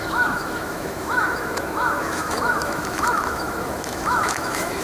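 A bird calling over and over, about eight short, arched calls evenly spaced, with a few sharp clicks near the end.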